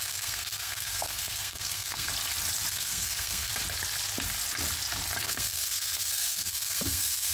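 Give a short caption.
Oil sizzling in a frying pan with onions, bell peppers, fish and freshly added ground spices, while a silicone spatula scrapes and taps against the pan as it is stirred.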